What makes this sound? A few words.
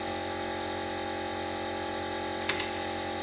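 rolling machine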